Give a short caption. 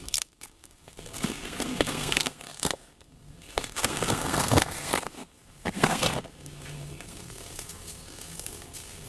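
A large sheet of birch bark crackling and rustling as it is peeled and pulled away from a birch trunk, with many sharp snaps and a flapping rustle as the stiff sheet is handled.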